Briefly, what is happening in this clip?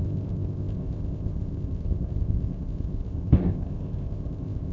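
Road noise heard from inside a moving car.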